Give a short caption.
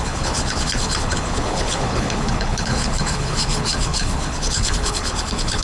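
Small screwdriver scraping inside a metal carburetor float bowl, scratching and rasping in short, irregular strokes as it works loose varnish deposits left by old, stale gasoline.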